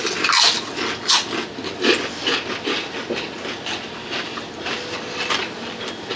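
Mouth and breath sounds of people eating a very spicy Paqui tortilla chip. A few sharp ones come in the first second and a half, the loudest about half a second in, then fainter ones follow.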